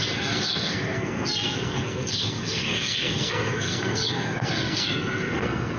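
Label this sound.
bird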